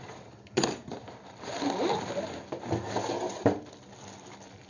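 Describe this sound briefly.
Unboxing handling sounds: a cardboard box and a clear plastic bag being handled, with irregular knocks, scrapes and bursts of rustling and crinkling.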